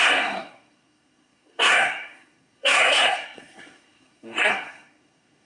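Puppy barking: six short barks, some in quick pairs, with pauses between them.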